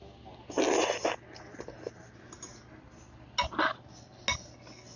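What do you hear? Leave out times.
Metal spoon and fork clinking and scraping against a glass bowl and glass plate while eating greens.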